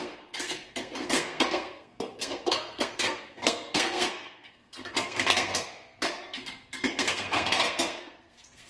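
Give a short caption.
Hand deburring tool scraping the cut edges of freshly cut holes in a steel fender, to take the burrs off the sheet metal.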